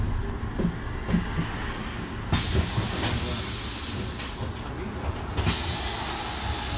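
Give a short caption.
Cabin sound of a Woojin Apollo 1100 electric city bus in motion: a steady low road and drivetrain rumble with rattles from the body and fittings.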